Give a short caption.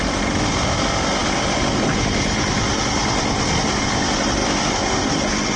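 Dirt bike engine running close-up as the bike is ridden, the revs rising and falling with the throttle, over a steady rush of noise.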